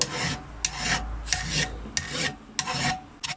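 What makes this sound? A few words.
drill and file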